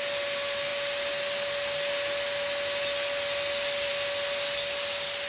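Electric hand blower running steadily: a constant whine over a rush of air.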